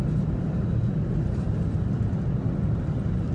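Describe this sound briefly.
Airbus A330 jet engines running steadily at takeoff thrust, with the deep rumble of the takeoff roll, heard from inside the passenger cabin.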